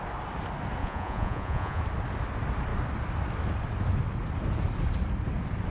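Wind buffeting the microphone: a steady, gusty low rumble with a broad hiss over it.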